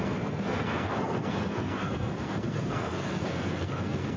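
Steady, loud wind rushing over the microphone of a camera on a moving road bike, mixed with the rumble of road traffic.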